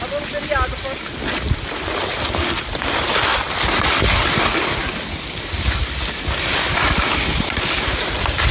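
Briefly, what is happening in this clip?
Wind buffeting the microphone of a camera carried by a moving skier, over the hiss and scrape of skis on packed snow, rising and falling in gusts.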